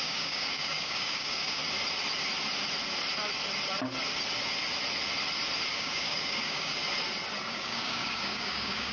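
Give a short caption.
Large vertical band saw ripping a pine plank, the blade cutting through the wood with a steady hiss.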